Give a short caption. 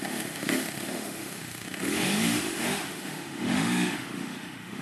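Honda 400EX sport quad's single-cylinder four-stroke engine being ridden hard, revving up and dropping back again and again.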